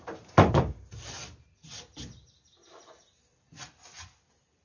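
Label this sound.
electric drill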